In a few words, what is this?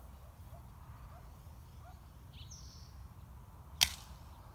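longbow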